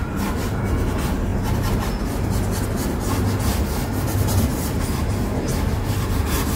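Charcoal stick scratching and rubbing across drawing paper in quick, irregular strokes.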